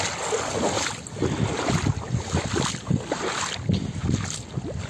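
Wind buffeting the microphone in uneven low rumbles, with a person's footsteps along the shoreline.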